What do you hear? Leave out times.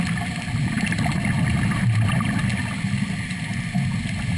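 Muffled underwater sound of a diver breathing from a Third Lung hookah regulator.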